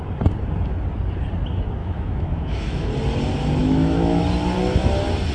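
A low rumble throughout. About halfway through, a motor vehicle engine hum comes in and rises slowly in pitch for two or three seconds, as when a vehicle accelerates.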